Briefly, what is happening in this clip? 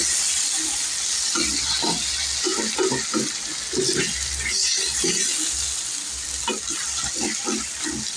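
Wooden spoon stirring diced potatoes through a frying tomato-and-spice mixture in a metal pan.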